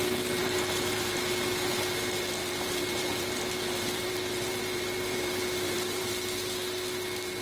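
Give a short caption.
Vintage Morphy Richards Handy cylinder vacuum cleaner switched on and running with a steady whine over the rush of suction as it picks up dry dirt from a carpet in two passes.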